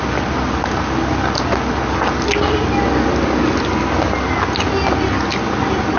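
Crispy fried milkfish (bangus) being pulled apart by hand and chewed, heard as soft, scattered crackles and small clicks, with one sharper click about half a second in.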